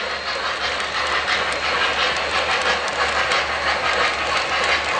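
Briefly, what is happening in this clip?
Three-rail O-scale model train, an N&W J Class steam locomotive hauling lit passenger cars, rolling past close by. Wheels click rapidly and continuously over the track, over a steady hiss and a low hum.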